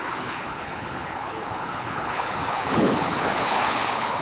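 Steady rush of wind and highway traffic noise, with a car passing close by about three seconds in.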